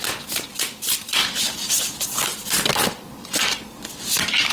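A deck of tarot cards shuffled by hand: a quick, irregular run of a dozen or so sharp card snaps and flutters.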